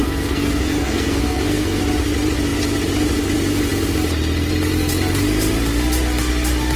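Suzuki GSX-R1000 inline-four engine running under way, holding fairly steady revs after climbing through a gear.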